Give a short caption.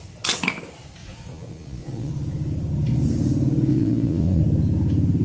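A few sharp metal clanks of a hand tool on the cast-iron engine casing.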